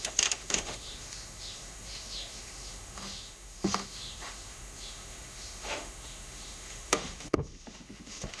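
A handful of sharp clicks and knocks of hand tools and small metal parts as the carburettor fuel bowl on a Honda GX200 engine is undone and taken off.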